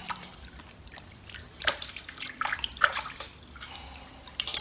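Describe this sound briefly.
Water splashing and dripping in a stainless steel basin as hands scrub a baby monkey being bathed.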